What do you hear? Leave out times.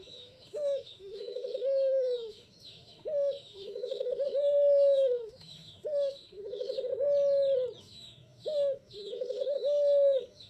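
Caged ringneck dove (Barbary dove) cooing steadily.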